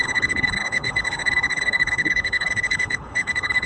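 A metal-detecting pinpointer, the Nokta AccuPoint, beeping rapidly and evenly at one high pitch, with a short break a little past three seconds in before it starts again. Beeping this fast means the probe is right at the buried metal target.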